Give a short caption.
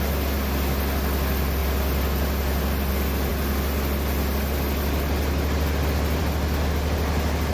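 Large log band saw running with a loud, steady low hum.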